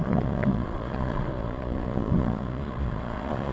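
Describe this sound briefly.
Rushing whitewater of a river in flood, heard from a kayak running the rapid, with a low buffeting rumble on the microphone. Now and then a sharp splash or knock from paddle strokes and waves hitting the boat.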